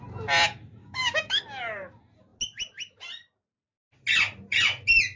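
Alexandrine parakeets calling: a string of loud calls, a few with falling pitch near the second second, short high chirps around two and a half seconds in, and another burst of loud calls in the last two seconds.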